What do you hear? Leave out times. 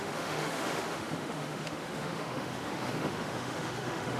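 Outboard-powered motorboats running fast through choppy inlet waves: a steady outboard engine drone under the loud rush and slap of water and spray. The engine note shifts a few times as one boat after another runs past.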